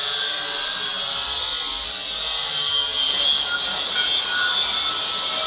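Angle grinder with a thin cut-off wheel cutting into a steel railroad spike: a steady high-pitched whine of the wheel grinding through the metal.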